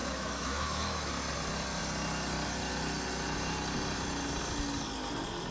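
Small gas engine of a homemade radio-controlled go-kart running steadily, which the owner calls running perfect.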